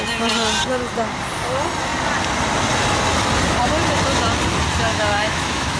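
Low, steady rumble of street traffic with faint voices talking over it.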